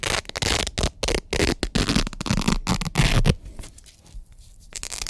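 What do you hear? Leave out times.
Velcro hook-and-loop pads being pressed together and peeled apart close to the microphone.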